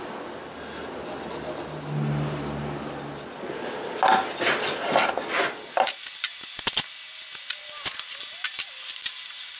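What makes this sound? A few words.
band saw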